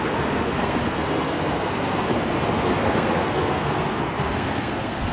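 Ocean waves washing and breaking over a rocky shore, a steady rush of surf with wind on the microphone.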